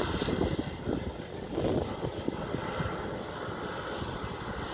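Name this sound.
aircraft engine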